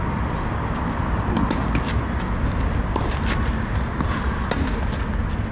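Tennis ball struck back and forth by rackets on a clay court: three sharp hits about a second and a half apart, with a few fainter ticks between them, over a steady low background rumble.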